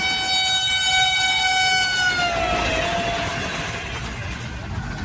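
A passing train's locomotive horn sounds a long blast that drops in pitch about two seconds in as it goes by, then fades, over the steady rumble of the train running at speed. Another horn blast begins right at the end.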